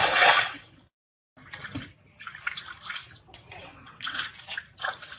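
Water splashing as macaques thrash and wrestle in a pool: one loud splash at the start, then a run of smaller, irregular splashes and sloshes.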